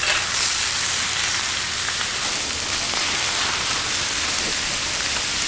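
Pork offal sizzling steadily as it grills, with a few light clicks at the start.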